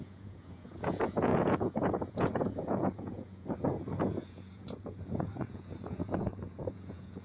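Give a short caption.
Motorboat engine running steadily at speed, with water rushing past the hull and wind on the microphone.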